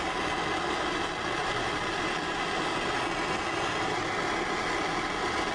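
MAPP gas hand torch burning with a steady hiss.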